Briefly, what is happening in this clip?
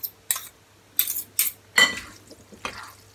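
Metal utensil stirring a thick pasta, corn, tuna and mayonnaise mix in a glass bowl.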